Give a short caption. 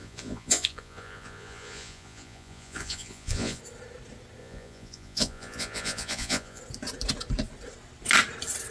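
Blue painter's tape being torn and pressed down by hand onto a holster mold.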